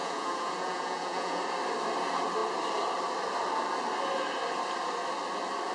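DJI Phantom 3 Professional quadcopter hovering close by, its four propellers giving a steady whirring drone.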